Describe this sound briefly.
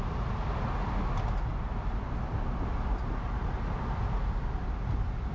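Steady wind and road noise of an Audi A5 Cabriolet driving at speed with its top down, with the car's engine running under it.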